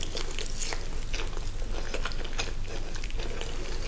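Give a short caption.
Close-miked chewing and mouth sounds of someone eating a saucy seafood boil, with many short wet clicks scattered throughout and a few louder ones.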